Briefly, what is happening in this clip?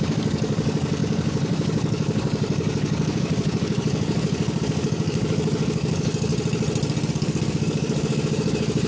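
Engine of an outrigger motorboat running steadily with a fast, even chug.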